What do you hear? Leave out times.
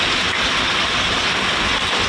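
Heavy rain falling steadily, with scattered short sharp taps and drips standing out from the patter.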